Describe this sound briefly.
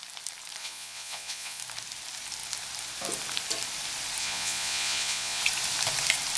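Food frying in hot oil in an aluminium kadai: a steady sizzle.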